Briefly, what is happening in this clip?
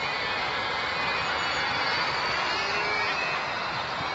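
The two brushed electric motors and propellers of a HobbyZone DeltaRay Firebird RC delta wing in flight, heard as a faint steady tone over an even background hiss.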